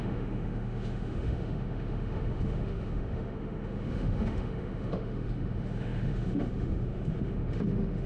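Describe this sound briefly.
A party boat's engine running with a steady low hum, with a haze of wind noise and scattered short knocks of fishing gear against the boat.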